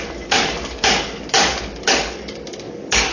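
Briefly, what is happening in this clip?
Hand hammer striking a red-hot metal bar clamped upright in a bench vise.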